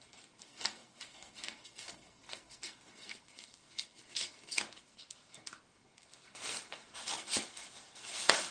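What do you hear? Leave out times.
Closed-cell foam pipe insulation being cut around the pipe at the top of a plastic duct: short scratchy cutting strokes and clicks.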